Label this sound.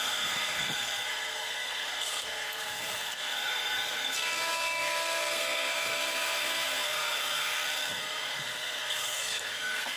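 milling machine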